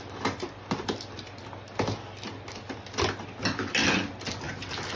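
Hands working at a cardboard box and its packing tape: scattered small taps and rustles, with a short louder rasp a little past three and a half seconds in.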